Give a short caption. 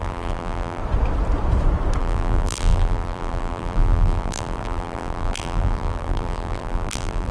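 Sharp cracks and knocks of dry wood being split and broken for fire kindling.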